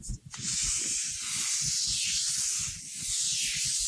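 Whiteboard eraser wiping across the board in a few long sweeping strokes, a dry hiss that swells and fades with each stroke.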